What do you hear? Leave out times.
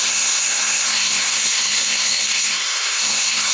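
Angle grinder with an abrasive cut-off disc cutting steel flat bar: a loud, steady, high-pitched whine of disc on metal. The sound shifts a few times and dips briefly late on before running on.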